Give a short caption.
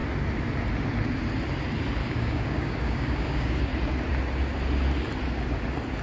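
Wet-street city traffic: a steady hiss of tyres on wet road with low engine rumble.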